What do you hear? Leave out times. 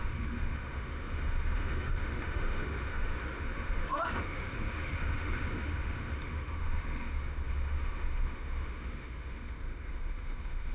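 Small dirt bike engine running steadily as the bike rides a dirt track, heard through strong wind rumble on a helmet-mounted camera's microphone.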